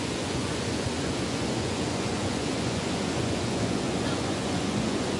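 Floodwater pouring over a reservoir dam's spillway, a steady rush of white water with no let-up.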